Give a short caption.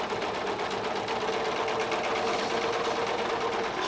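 Overlock machine (serger), its left needle removed for edge finishing, running steadily as it stitches and trims the edge of fine fabric backed with fusible interfacing.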